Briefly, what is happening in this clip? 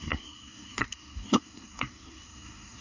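A hand-held stone pounding oil palm fruits on a flat rock: sharp knocks, a few early.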